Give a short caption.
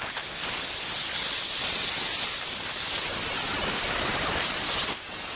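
Electric angle grinder with an abrasive disc grinding the edge of a steel piece clamped in a vise: a loud, steady, hissing grind that starts abruptly and eases off briefly a few times as the disc is lifted and reset.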